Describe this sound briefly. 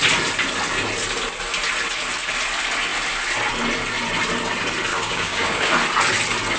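Water running and splashing steadily in a tiled bathroom during a hair wash, with a few brief louder splashes.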